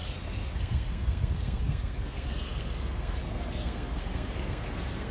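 Outdoor ambience: a steady low rumble of wind on the microphone, with a few faint bird chirps.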